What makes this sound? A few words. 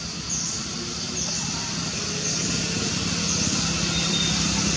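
vehicle engine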